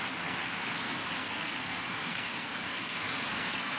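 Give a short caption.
Lohia Corp circular looms running together in a weaving hall.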